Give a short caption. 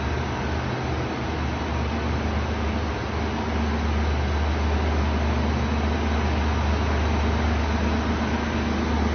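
Steady low engine hum of a KTM diesel-hauled passenger train at the platform, running without letup.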